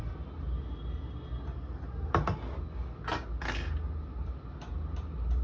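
Sharp clicks and knocks of hand tools being put down and picked up on a workbench, loudest in a cluster between about two and four seconds in, over a steady low rumble.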